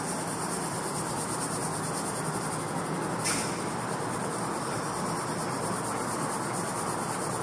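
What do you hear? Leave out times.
Soft 6B graphite pencil hatching on drawing paper: a steady scratching of quick back-and-forth strokes.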